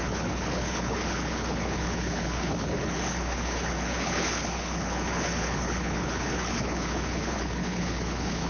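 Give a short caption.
Motorboat running at speed through choppy lake water: a steady engine drone under the rush and hiss of water spraying off the hull. Wind buffets the microphone.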